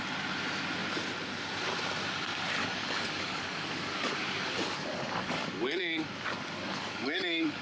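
Electric off-road winch running steadily under heavy load, pulling a stuck pickup. A voice calls out twice near the end.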